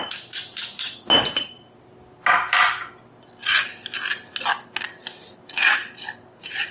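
A spoon scraping and clinking against the inside of a stone mortar as a wet marinade paste is stirred: two sharp, ringing clinks in the first second and a half, then a run of irregular scrapes.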